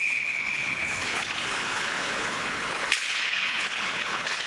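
A referee's whistle blows one steady note for about a second, over the constant hiss of skating and rink noise. About three seconds in there is a single sharp crack, the loudest moment, as the play moves up the ice.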